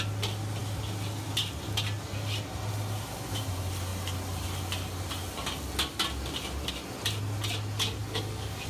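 Nasi goreng being stir-fried in a wok: a metal spatula scrapes and clanks irregularly against the pan over a steady sizzle. A low hum runs underneath, dropping out and returning several times.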